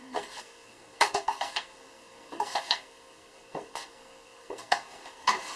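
Plastic measuring scoop digging into powdered sanitizer and tapping on the rim of an empty plastic fermenter bucket as the powder is tipped in: light clicks and scrapes in small clusters about once a second.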